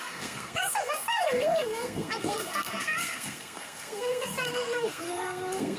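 Children's voices in play: high calls and shouts with chatter, loudest about half a second in and again near the end.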